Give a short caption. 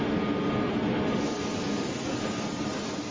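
Crankshaft hot-forging press line running: a steady hiss over a machine hum of several steady tones, with no distinct hammer blows.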